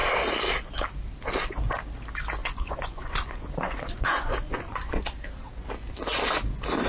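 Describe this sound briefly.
Close-miked eating of roast chicken: a person biting and chewing, heard as a long irregular run of short, sharp mouth clicks and chews.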